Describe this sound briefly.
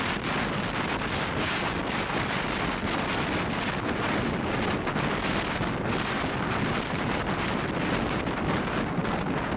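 Wind buffeting the microphone: a steady rushing noise that does not let up.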